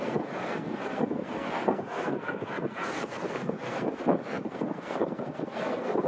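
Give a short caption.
A passenger train running along the line.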